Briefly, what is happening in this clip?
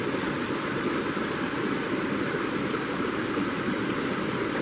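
Small creek running steadily, an even wash of flowing water.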